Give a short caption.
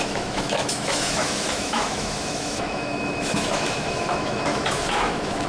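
Ice cream production machinery running: a steady hum with a pulsing low tone, a hiss, and frequent irregular clicks and clatters.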